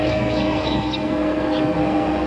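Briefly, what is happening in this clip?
Tubewell pump running at a steady speed, a constant mechanical drone that holds one pitch. A few short, high chirps sound over it.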